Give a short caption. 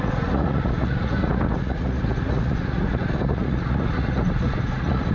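Motorcycle-drawn tuk-tuk under way, its engine running steadily under a heavy rush of road and wind noise.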